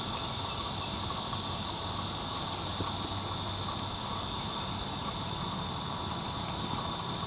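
Steady high-pitched buzzing of insects, a continuous background insect chorus with no breaks.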